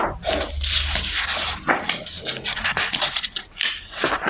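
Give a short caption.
Pages of a thick paperback book turned by hand, one after another.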